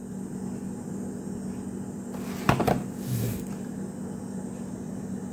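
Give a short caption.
Handling noises from die-cast collector packages: a couple of soft knocks.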